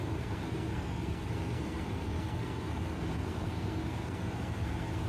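Steady low machine hum with an even hiss underneath: the room's constant mechanical background noise.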